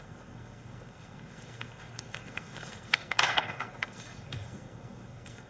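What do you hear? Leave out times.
Papers being handled at a table during quiet room tone: scattered small clicks and light rustles.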